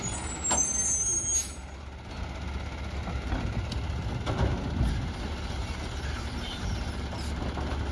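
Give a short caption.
Peterbilt garbage truck with a New Way Sidewinder automated side-loader body running.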